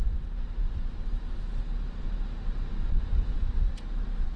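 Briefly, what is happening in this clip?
Low, gusty rumble of wind buffeting the microphone, with a few faint clicks scattered through it.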